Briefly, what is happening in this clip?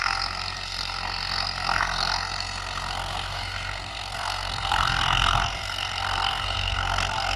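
Al-Ghazi 65 hp tractor's diesel engine running under load while pulling a tillage implement through the soil, a steady hum that swells louder several times.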